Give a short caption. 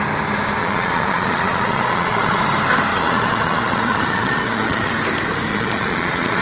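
Heavy diesel engines of a truck-mounted drilling rig and a bulldozer running steadily under load as the rig, its wheels sunk in mud, is pulled free.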